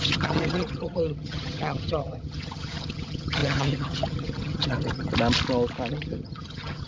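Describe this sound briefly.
Footsteps splashing and squelching through shallow water and mud, with repeated short splashes, over a steady low hum.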